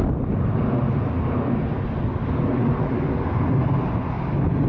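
Jet airliner passing overhead: a steady rumble of jet engine noise, mixed with wind buffeting the microphone.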